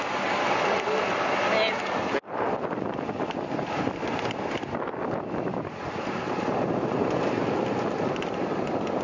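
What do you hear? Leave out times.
Wind rushing over the microphone and road noise from a moving golf cart.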